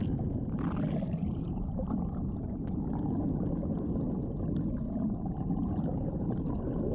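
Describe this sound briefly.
Water rushing past an underwater camera towed at about 3 mph: a steady, loud low rumble with a slowly wavering hum in it.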